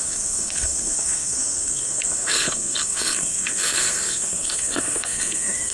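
Chopsticks clicking and scraping against a ceramic bowl as rice and stir-fried edamame are shovelled into the mouth, with eating noises; two sharp clicks near the end are the loudest. A steady high-pitched insect drone carries on underneath.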